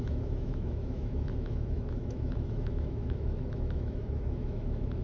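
Steady low rumble of a car idling, heard from inside the cabin, with faint scattered ticks.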